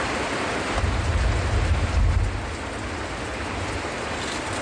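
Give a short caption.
Heavy rain pouring steadily on a thatched roof and the surrounding forest.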